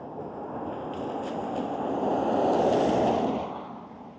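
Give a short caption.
Road traffic.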